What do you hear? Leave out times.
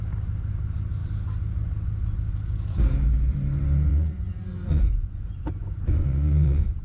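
Steady low rumble of engine and road noise inside a vehicle's cab while driving.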